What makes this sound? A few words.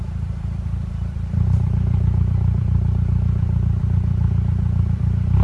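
car exhaust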